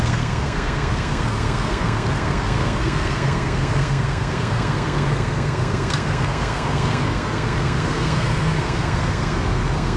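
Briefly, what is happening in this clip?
Steady low hum and rumble of street traffic noise, with no distinct events standing out.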